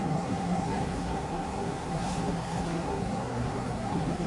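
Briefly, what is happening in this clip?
Smartphone vibrating on a desk for an incoming call.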